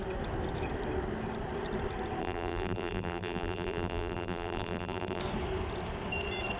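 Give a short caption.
Steady wind rumble on an action camera's microphone with tyre noise from a gravel bike rolling on wet tarmac.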